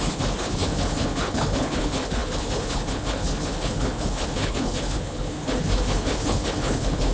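Steady mechanical rumble and hiss with a constant low hum.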